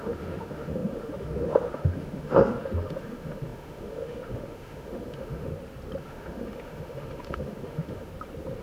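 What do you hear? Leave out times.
Muffled underwater noise from a camera held below the surface: water swishing against it, with irregular knocks and thumps and a steady hum throughout.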